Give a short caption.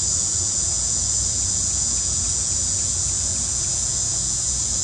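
Steady high-pitched chorus of forest insects, swelling and easing slowly in loudness, with a faint low rumble underneath.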